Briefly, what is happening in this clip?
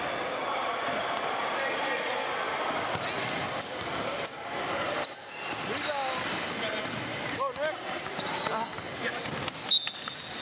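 Basketballs bouncing on a hardwood gym floor, with a few sharp bounces standing out, over indistinct voices echoing around the gym hall.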